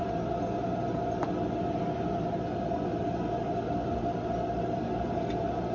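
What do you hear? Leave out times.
A steady machine drone inside a food trailer, holding one constant mid-pitched whine without any change, with a few faint clicks from items being handled at the counter.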